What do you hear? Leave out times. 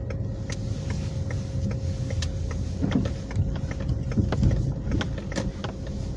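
Car engine running, heard from inside the cabin, with a steady hum as the car pulls up and idles.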